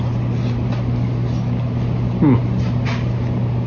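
Steady low background hum of a room appliance running throughout, with a man's short 'hmm' of approval while chewing about two and a half seconds in and a faint click a moment later.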